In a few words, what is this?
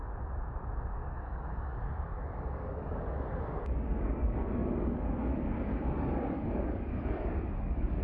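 jet airliner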